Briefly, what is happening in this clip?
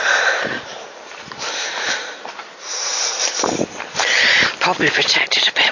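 A woman whispering in short breathy phrases, too quiet to make out words. A few sharp knocks come through it.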